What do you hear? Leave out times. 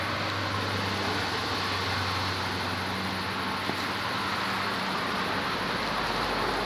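Road traffic going by.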